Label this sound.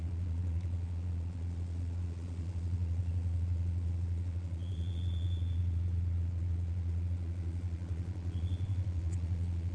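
diesel locomotive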